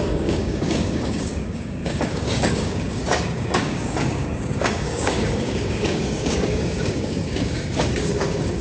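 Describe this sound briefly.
Union Pacific local freight train rolling past, its wheels clicking over rail joints with a steady rumble.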